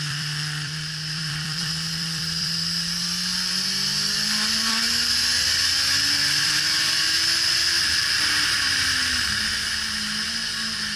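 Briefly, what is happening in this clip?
Onboard sound of a Suzuki GSX-R1000 K5's inline-four engine with heavy wind rush. The engine climbs steadily in pitch under acceleration.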